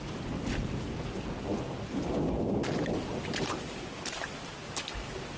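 Rain falling steadily, with a low rumble of thunder swelling and fading about halfway through. Several short, sharp slaps sound over it, mostly in the second half.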